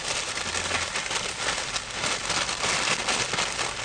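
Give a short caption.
Brown paper takeaway bag rustling and crinkling as hands open it and pull out paper-wrapped burgers.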